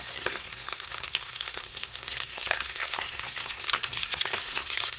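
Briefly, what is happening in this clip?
Pork kupaty sausages sizzling and crackling in hot oil in a frying pan on a brick stove.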